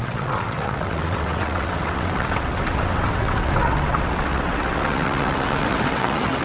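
Steady road traffic noise with a low, even engine rumble.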